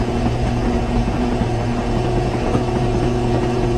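Electric hospital bed's motor humming faintly and steadily as the head section is lowered flat.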